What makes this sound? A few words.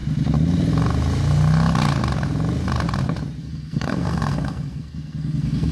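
motorcycle exhaust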